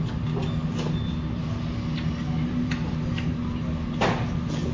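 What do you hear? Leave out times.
A steady low hum, like an idling engine or machine, runs throughout. Over it come a few scattered clinks of metal chopsticks and spoon against brass bowls, with eating sounds.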